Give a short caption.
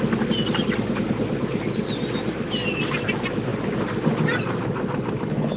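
Boat engine running low and steady.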